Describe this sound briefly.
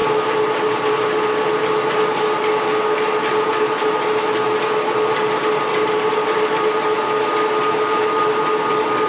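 Life Fitness treadmill running with a steady motor whine while a dog's paws step along the moving belt.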